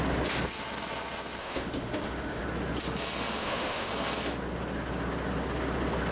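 Arc welding on steel tubing: the crackling hiss of the arc in two short runs of about a second and a half each, with a brief stuttering start between them. A steady shop hum sits underneath.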